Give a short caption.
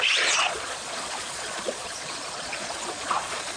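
Water splashing in the river shallows as a small rainbow trout thrashes by a landing net.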